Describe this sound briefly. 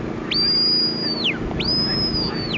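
Sheepdog handler's whistle commands to a working dog: a string of about eleven short blasts. Some are high and end with a downward fall, others are lower and held flat, several coming in quick succession.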